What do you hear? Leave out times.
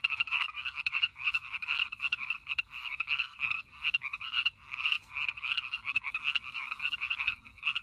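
A chorus of many frogs calling at once from a pond, dense and unbroken, with countless overlapping calls.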